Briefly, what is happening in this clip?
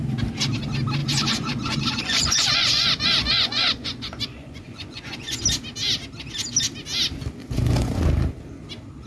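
A flock of zebra finches calling.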